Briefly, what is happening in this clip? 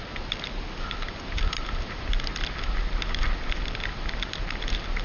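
Skis hissing through deep powder snow.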